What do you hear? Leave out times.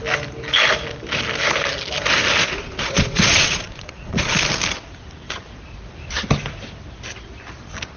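Thin clear plastic bag crinkling and rustling as a sandwich is wrapped in it by hand.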